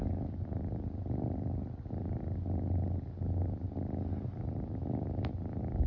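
A grey-and-white kitten purring softly in its sleep: a faint, steady rumble that swells and fades with each breath.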